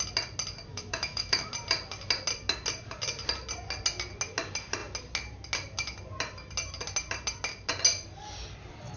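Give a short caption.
A spoon stirring in a tall drinking glass, clinking rapidly and repeatedly against the glass as the soap is mixed into the water.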